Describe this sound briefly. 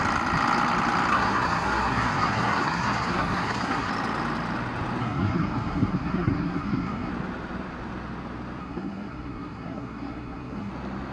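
1993 John Deere 4960 tractor's six-cylinder diesel engine running as the tractor drives past towing a grain cart.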